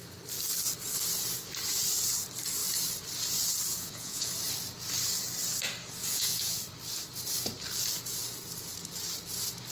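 Wooden rolling pin rubbing back and forth over a sheet of white dough, in repeated rubbing strokes about once a second, with a few sharp clicks; the loudest clicks come about midway.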